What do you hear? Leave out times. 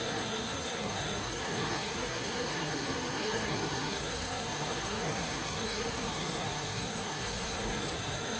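The Twin Dream model plane's electric motors and propellers whining steadily in flight, heard through the airframe over heavy wind rush on the onboard camera's microphone.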